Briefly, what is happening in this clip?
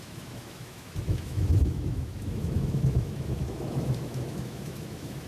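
Steady heavy rain.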